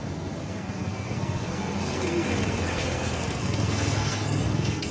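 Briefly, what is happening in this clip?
City street traffic: vehicle engines running and passing in a steady rumble.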